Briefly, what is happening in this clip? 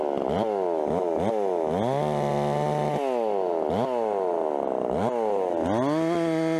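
Ported Stihl MS 360 Pro chainsaw cutting through a log in several cuts. Between cuts the engine pitch rises and falls; during each cut it holds a steady, lower pitch with the chain in the wood.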